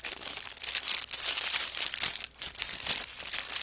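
Paper burger wrapper crinkling as it is unfolded by hand from around a burger, a steady run of many small crackles.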